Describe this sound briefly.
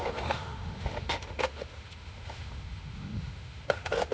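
A small Lixada folding gas camp stove being folded up and packed into its box.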